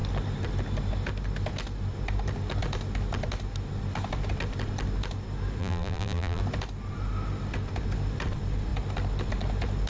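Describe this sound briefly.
Typing on a computer keyboard.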